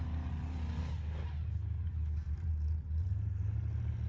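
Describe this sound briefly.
A vehicle engine runs steadily at a low, even pitch.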